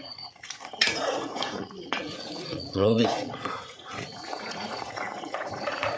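A metal ladle knocking and scraping against an aluminium pot while stirring a simmering meat stew, with a sharp clank about a second in.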